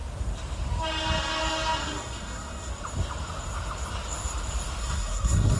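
Train horn sounding one long blast of about a second and a half as an Indian Railways passenger train approaches at speed. This is followed by the low rumble of the oncoming train, growing louder near the end.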